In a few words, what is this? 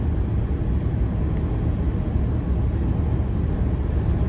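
truck engine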